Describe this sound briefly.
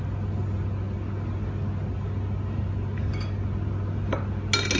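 Metal spatula and plate clinking against a wok in scattered light knocks.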